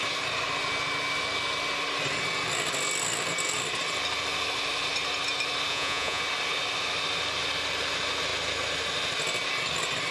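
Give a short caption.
Handheld electric mixer running steadily, its beaters whipping egg whites into a stiff foam in a glass bowl while sugar is beaten in a spoonful at a time.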